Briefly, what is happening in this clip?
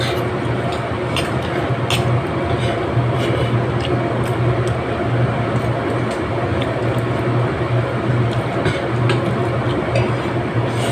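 A spoon and fork clinking and scraping against a plate during eating, in short sharp clicks.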